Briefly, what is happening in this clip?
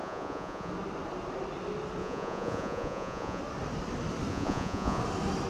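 Alstom X'Trapolis electric suburban train pulling away.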